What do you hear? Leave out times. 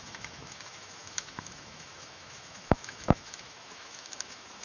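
Underwater sound.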